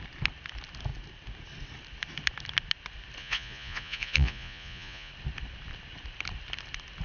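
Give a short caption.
A dirt bike clattering over a rough, wet dirt trail.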